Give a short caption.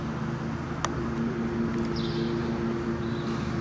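Steady low mechanical hum.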